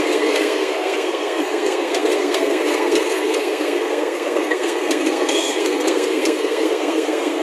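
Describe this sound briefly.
Indian Railways electric locomotive hauling an express passenger train past at speed.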